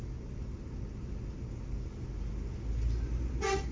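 Steady low rumble of idling traffic heard from inside a car, with one short vehicle horn toot near the end.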